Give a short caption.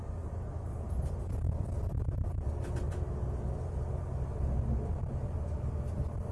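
Scania K410 coach's six-cylinder diesel engine and road noise heard from inside the cabin, a steady low drone while cruising.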